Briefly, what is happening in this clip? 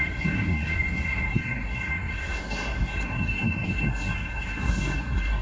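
Diesel freight locomotive horn sounding for a grade crossing.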